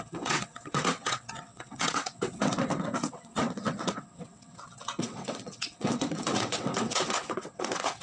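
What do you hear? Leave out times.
Empty plastic bottles clattering and crackling as they are pulled from a pile and tossed aside, an irregular run of light clicks and knocks.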